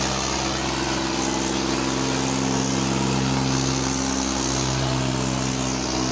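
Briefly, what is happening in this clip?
Modified Swaraj 855 tractor's three-cylinder diesel engine running at steady high revs under heavy load as it pulls forward through soft dirt, with crowd voices behind it.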